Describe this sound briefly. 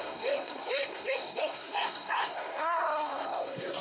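Short repeated calls from a voice.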